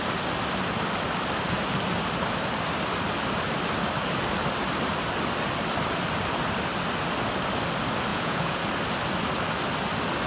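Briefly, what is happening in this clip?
River water rushing over a rocky bed and small rapids: a steady, even rush of flowing water.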